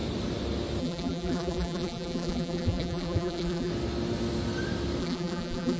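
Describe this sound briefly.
Hydraulic scrap metal baler running, its hydraulic pump and motor giving a steady hum.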